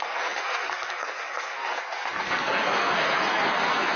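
Audience applauding, with many separate claps; the applause swells, growing louder and denser about two seconds in.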